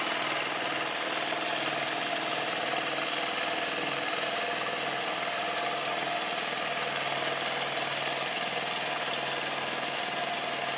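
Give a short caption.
Longarm quilting machine running steadily as it free-motion stitches, a continuous mechanical hum with no pauses.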